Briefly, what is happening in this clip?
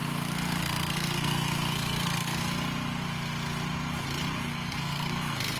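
AGT QH13R mini excavator's 420cc single-cylinder gas engine running steadily while the boom, arm and bucket are worked.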